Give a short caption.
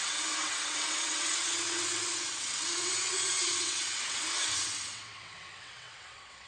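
Angle grinder cutting through an old metal water pipe at the base of a wall, throwing sparks. Its motor pitch wavers as the disc bites.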